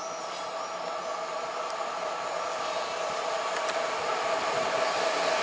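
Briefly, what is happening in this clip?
An EP09 electric locomotive hauling passenger coaches approaches and passes.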